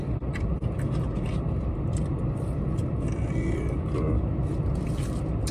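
Steady low rumble of a car idling, heard inside the cabin, with a few faint clicks over it.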